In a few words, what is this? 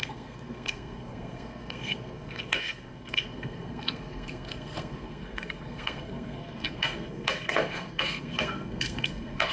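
cutlery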